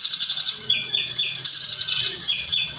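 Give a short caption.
Long-tailed shrike (cendet) singing a loud, continuous, rapid high chatter, like a sewing machine.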